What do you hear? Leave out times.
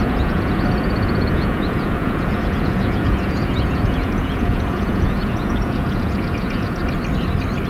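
Jet engines of a twin-engine airliner taxiing away, a steady distant rumble with a faint whine that slowly fades, while small birds chirp throughout.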